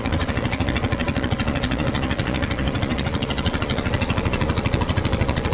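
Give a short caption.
Small wooden outrigger fishing boat's engine running steadily with a rapid, even knock as the boat travels across the water.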